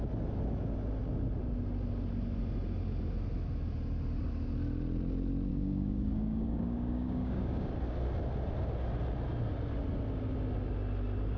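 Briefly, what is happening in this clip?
Vehicle engine running while driving, its pitch rising several times as it accelerates out of bends, over a steady low rumble of wind on the microphone.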